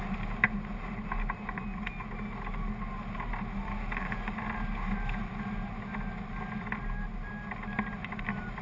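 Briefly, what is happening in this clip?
Steady rush of air buffeting the microphone of a camera mounted on a hang glider in flight, with a deep rumble.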